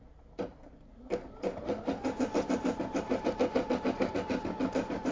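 Brother SE600 embroidery machine starting to stitch a design. A couple of slow, separate needle strokes give way about a second in to a fast, even run of stitches over a steady motor hum.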